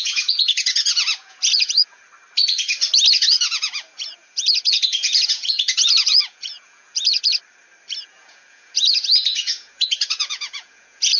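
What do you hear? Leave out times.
Lure recording of whistling duck (belibis) calls.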